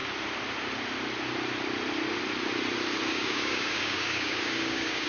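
Engines of cars and motorcycles running at low speed as they wade through a flooded street, over a steady hiss of water.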